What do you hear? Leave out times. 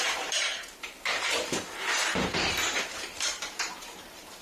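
Sleeved power-supply cables being pulled and pushed through the cutouts of a steel PC case: rustling and scraping with irregular clicks and knocks against the case.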